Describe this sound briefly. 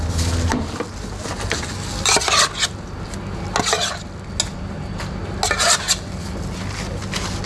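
A utensil scraping and clinking against a steel food pan of guacamole, in a string of short sharp scrapes and clicks.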